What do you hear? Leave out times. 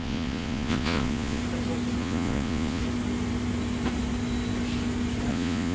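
Steady electrical hum under a faint hiss, with a few light clicks and taps of tools being handled on a repair bench.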